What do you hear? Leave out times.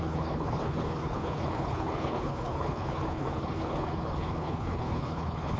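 Aeronca Champion light plane in flight, its small flat-four air-cooled engine and propeller droning steadily, heard inside the cabin.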